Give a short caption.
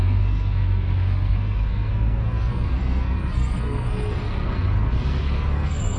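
City street traffic: a steady low rumble of passing buses, trucks and cars.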